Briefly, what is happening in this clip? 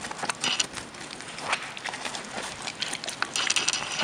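Young porcupines gnawing and chewing apple pieces: faint, irregular crunching clicks.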